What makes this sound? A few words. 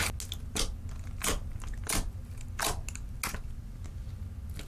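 slime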